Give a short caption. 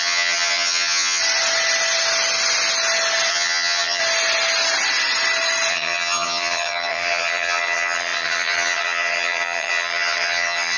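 Total 350 W handheld electric paint spray gun running steadily while spraying thinned paint, its motor giving a constant mid-pitched whine over a loud rushing hiss.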